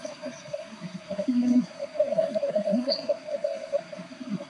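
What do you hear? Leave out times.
Chalk writing on a blackboard: faint, irregular scratching and tapping as words are written.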